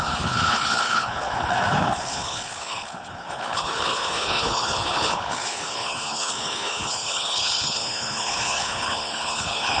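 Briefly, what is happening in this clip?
Electric motor spinning a sanding disc while a boomerang's edge is pressed against it, a steady grinding noise that swells and eases as the piece is worked.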